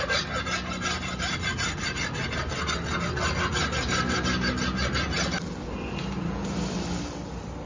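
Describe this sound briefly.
Water poured from a cup over a leaf-spring steel billhook blade and splashing into a metal pot.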